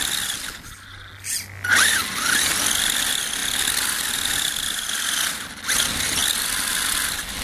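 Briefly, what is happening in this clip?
HSP RC buggy heard from on board while driving on asphalt. Its motor whines up and down in pitch with the throttle over steady tyre and wind noise.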